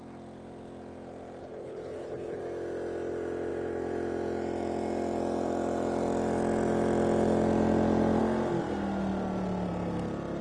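Westinghouse iGen2200 inverter generator running under load, growing steadily louder over about eight seconds. About eight seconds in, its engine speed drops suddenly and settles into a lower, steady hum as the load is taken off.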